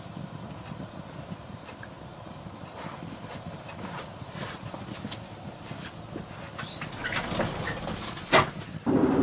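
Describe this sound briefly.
Wood fire crackling in a hearth, with scattered sharp pops.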